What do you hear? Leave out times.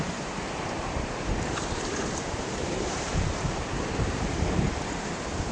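River ice floes drifting and grinding against one another, a steady hissing rush with faint crackles.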